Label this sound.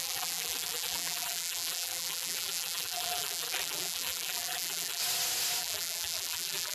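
frying pan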